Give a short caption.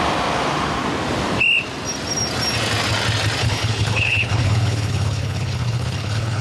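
Road-vehicle noise.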